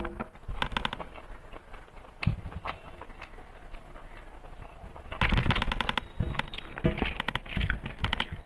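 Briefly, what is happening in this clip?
Close-up eating sounds by hand: chewing and lip smacking on mouthfuls of rice, and fingers mixing rice against a steel plate. It is an irregular string of sharp clicks and crackles.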